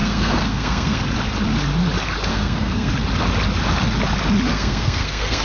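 Water rushing and splashing along the bow of a Beneteau Oceanis 45 sailing yacht under way, with wind buffeting the microphone.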